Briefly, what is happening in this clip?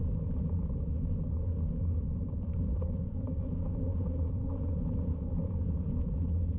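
Steady loud wind noise on a cyclocross bike's onboard camera microphone, over the low rumble of knobby tyres rolling on mud and wet tarmac at race pace.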